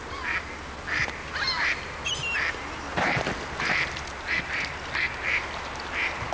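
Ducks at a pond quacking, a quick run of more than a dozen short calls. A louder rush of noise comes about three seconds in, and a sharp click near the end.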